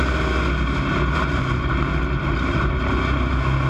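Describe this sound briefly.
Dirt-track stock car engine heard from inside the cockpit at racing speed, loud and continuous over heavy rumble. Its pitch climbs and falls several times as the car accelerates and backs off around the oval.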